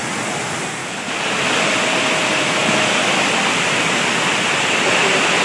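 Waterfall crashing down a rock face: a steady rushing of water that steps up louder about a second in.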